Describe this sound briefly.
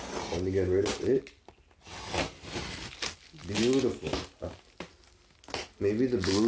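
Plastic wrapping being pulled and torn off by hand, crinkling irregularly, with short vocal sounds in between.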